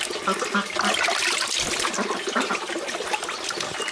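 Water sloshing and splashing in a plastic basin as a large slab of raw pork is washed and turned over by hand, busiest about a second or two in, with a trickle of water running through.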